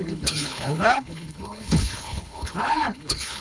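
A metal ladle stirring and scraping thick chicken curry with potatoes in a large metal kadai, with a few sharp clinks of the ladle against the pan. A voice is heard faintly at times.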